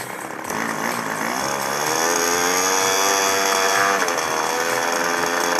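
Small engine of a flying lawn mower revving up about half a second in, then running at high revs with its pitch wavering up and down.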